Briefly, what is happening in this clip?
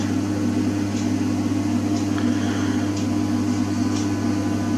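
Steady mains transformer hum from a ferroresonant (constant-voltage) transformer fed by a Variac, a low hum with a row of higher overtones, as the input voltage is wound up and the core is pushed toward saturation. Faint light ticks are scattered through it.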